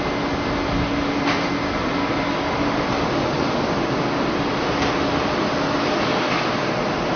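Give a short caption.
Steady jet-engine whine and rumble from a Boeing 787-10 taxiing onto the runway at low thrust.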